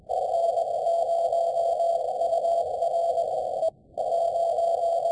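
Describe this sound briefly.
Morse code (CW) heard through a ham radio receiver's narrow filter: a keyed tone sends dots and dashes over band hiss.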